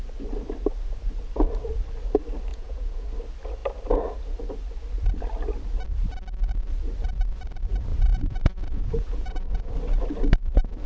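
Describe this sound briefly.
Underwater noise from a submerged camera: a steady low rumble of moving water with irregular gurgles and a few soft clicks.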